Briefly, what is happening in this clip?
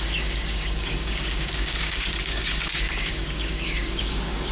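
Wild birds calling in the bush.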